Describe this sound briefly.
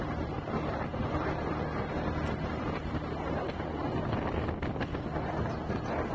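Steady drone of a vehicle cruising along a road, with wind rushing over the microphone.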